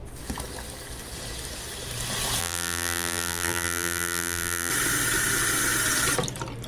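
Water running from a tap into a sink. It starts just after the beginning, gets fuller about one and a half seconds in, and is shut off sharply shortly before the end.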